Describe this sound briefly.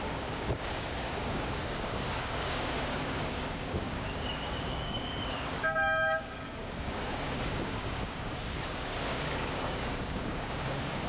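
A Chao Phraya express boat's engine running steadily under the rush of wind on the microphone and water along the hull.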